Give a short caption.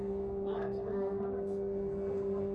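Loud, steady low-pitched hum of metro station machinery, holding one unchanging pitch with its overtones throughout.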